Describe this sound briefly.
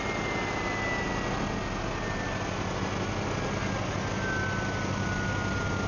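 J34 turbojet running steadily.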